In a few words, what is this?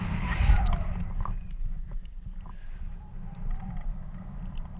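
wind noise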